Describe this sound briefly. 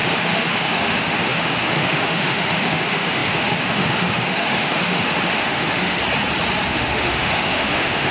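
Heavy downpour of rain with slow traffic of cars and motorcycles driving through floodwater on the road: a steady dense hiss of rain and splashing tyres, with passing engines coming and going underneath.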